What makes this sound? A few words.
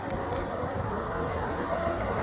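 traffic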